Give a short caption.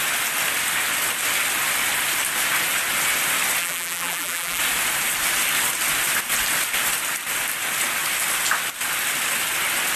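Heavy rain falling steadily on tiled roofs and wet paved ground, an even hiss with a few sharper close drop ticks.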